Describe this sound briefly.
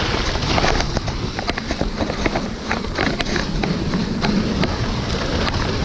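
Wind buffeting the microphone of a camera on a downhill mountain bike at speed, with frequent sharp clatters and rattles as the tyres and bike hit the rough trail.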